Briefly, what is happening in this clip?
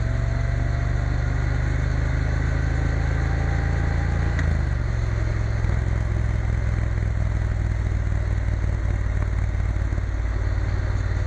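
Triumph Bonneville T120's parallel-twin engine running under way at low road speed.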